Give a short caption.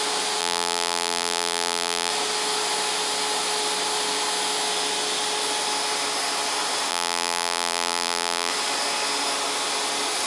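Vacuum cleaner running steadily: a constant hiss of suction with a steady motor whine, unchanged in level throughout.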